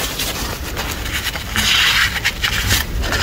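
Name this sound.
shop towel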